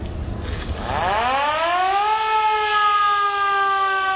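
Old railway emergency siren sounded. About a second in it winds up, rising quickly in pitch, then holds a steady tone that sags slightly.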